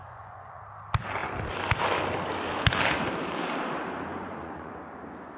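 Three shotgun shots fired close by, about a second apart, over a broad rushing noise that swells with the shots and then slowly fades.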